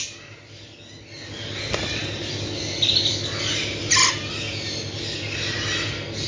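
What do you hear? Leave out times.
Rainbow lorikeets squawking.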